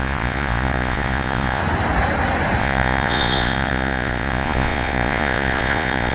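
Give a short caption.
Steady street and traffic noise with a low rumble, from slow-moving cars in a parking lot.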